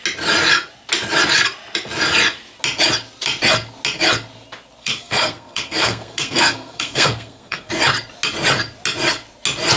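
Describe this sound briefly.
Hand file scraping across the steel bit of a Kelly Perfect single-bit axe head held in a bench vise, sharpening the edge.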